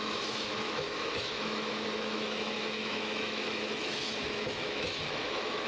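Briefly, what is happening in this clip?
Cevenini ET8 four-shaft log slitter running: a steady mechanical hum with several whining tones and a few light clicks.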